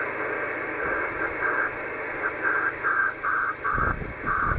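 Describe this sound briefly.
Radio receiver audio of the OH3SHF 10 GHz beacon scattered off rain.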